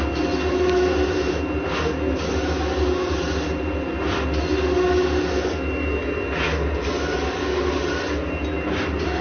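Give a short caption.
HP large-format inkjet plotter printing.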